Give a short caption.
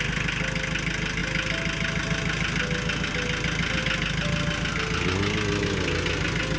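A combustion engine idling steadily.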